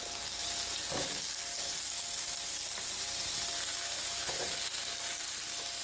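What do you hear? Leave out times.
Sliced zucchini frying in a cast iron skillet: a steady sizzle that starts as the slices go into the hot pan, with a few knocks as more slices are added.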